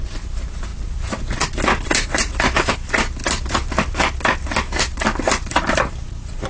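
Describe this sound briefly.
Tarot deck being shuffled by hand, overhand style.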